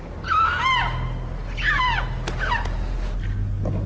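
An animal's short, high, squeaky calls, three times, each rising and falling in pitch, over a low steady hum.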